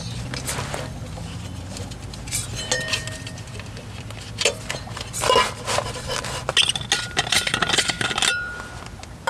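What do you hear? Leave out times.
A compact gas stove cook system being unpacked: rustling of its fabric stuff sack, with scattered clicks and clinks of the metal pot and stove parts.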